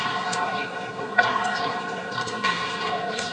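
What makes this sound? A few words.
bell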